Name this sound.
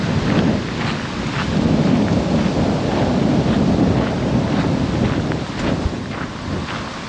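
wind noise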